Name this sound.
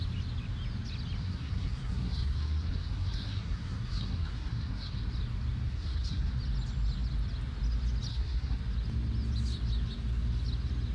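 bird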